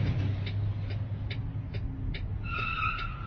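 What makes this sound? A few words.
car tyres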